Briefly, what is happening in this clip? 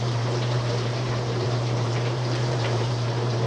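A steady low hum with a constant hiss over it, and a few faint clinks of a spoon against a bowl.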